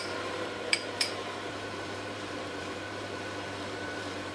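Three light clinks in the first second and a half as small ramekins are handled and set down on a cutting board, over a steady low hum.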